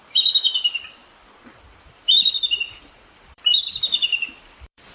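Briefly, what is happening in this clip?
Bald eagle calling: three bursts of rapid, high-pitched chirping notes, each burst a quick string of piping notes that slide slightly downward. This is the bald eagle's thin, chattering call.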